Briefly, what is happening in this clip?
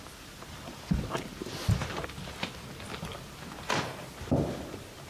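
Footsteps and scuffs of sneakers on a debris-strewn floor: irregular knocks.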